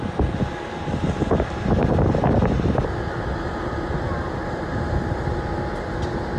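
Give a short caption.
Diesel-electric freight locomotive approaching along the line, a steady low rumble.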